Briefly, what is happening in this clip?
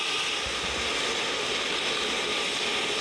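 Steam locomotives standing in steam, giving off a steady hiss.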